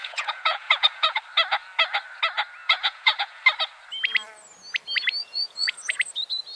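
Flock of waterfowl honking, a quick run of repeated calls. About four seconds in, this gives way to sharp, high whistled chirps.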